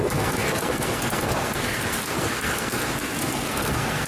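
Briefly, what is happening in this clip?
Heavy rain falling on a street.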